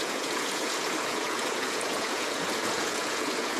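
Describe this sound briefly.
A shallow rocky stream runs steadily over stones through a small riffle.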